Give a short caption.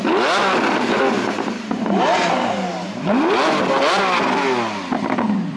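Lamborghini Aventador V12 being revved hard in about five quick blips, each rising sharply in pitch and falling back.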